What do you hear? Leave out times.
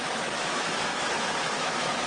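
O gauge three-rail model passenger train running along the track: a steady, even rush of wheels rolling on the rails, with a faint steady whine.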